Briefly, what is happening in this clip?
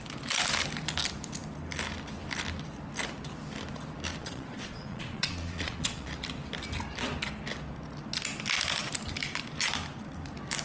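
Crisp lechon pork skin being bitten and chewed: loud crunches from bites.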